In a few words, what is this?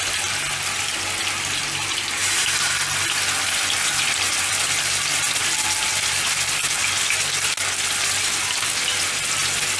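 frying fish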